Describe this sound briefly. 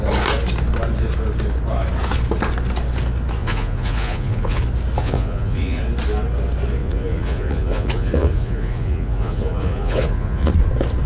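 Handling noise from trading-card blaster boxes and packs: plastic shrink-wrap crinkling, with scattered light clicks and taps as boxes and foil packs are picked up and set down. A steady low hum runs underneath.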